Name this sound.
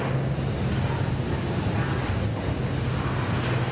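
machine hum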